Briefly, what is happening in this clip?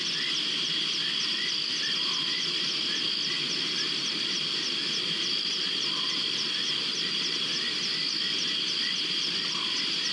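Night chorus of frogs and insects: a dense, steady high trilling made of rapid repeated chirps.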